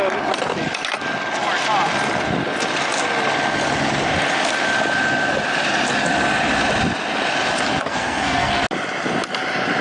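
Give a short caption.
Skateboard wheels rolling on concrete, with repeated sharp clacks of boards hitting and grinding along a concrete ledge.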